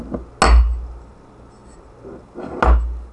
Sound effects > Objects / House appliances
FOODGware-Blue Snowball Microphone, CU Pint Glass, Knock Over, No Liquid Spill, Pick Up, Bar Nicholas Judy TDC
A pint bar glass knocking over without liquid spilling and picking up.
Blue-brand, Blue-Snowball, knock-over, pint, bar, pick-up, foley, glass